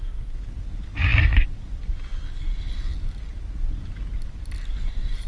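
Spinning reel and rod being handled: a short rushing burst ending in a sharp click about one and a half seconds in, then faint whirring as the reel is cranked, over a low rumble of wind on the microphone.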